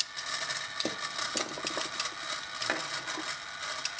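Electric motor and gear train of a 1970s radio-controlled Datsun 280Z toy car running, a continuous crackling, rattling whir with scattered clicks. It is a sign that the car's receiver is picking up the transmitter's signal.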